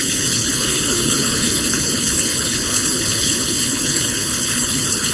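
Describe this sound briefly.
Strong wind and heavy rain of a severe supercell thunderstorm, a steady, loud rushing noise that hardly changes.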